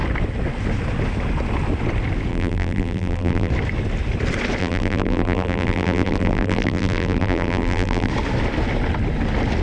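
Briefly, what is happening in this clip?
Wind buffeting the microphone of a camera carried on a moving mountain bike, over the rumble of the ride on a dirt trail. The noise is steady and heavy in the low end, and it comes in abruptly.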